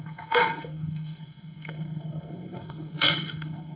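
Three sharp knocks as a glass measuring jug and a spoon strike the rim of the salad bowl while thick mayonnaise dressing is poured out, over a faint steady low hum.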